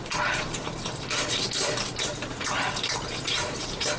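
Close-up wet chewing and mouth sounds of someone eating, in short irregular clicks and smacks about two or three times a second.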